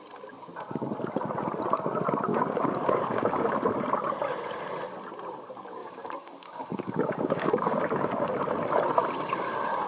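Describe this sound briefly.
Scuba diver's regulator breathing underwater.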